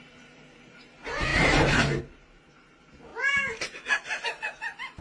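Domestic cat meowing: one loud, harsh call about one and a half seconds in, then a run of short, quick meows rising and falling in pitch near the end.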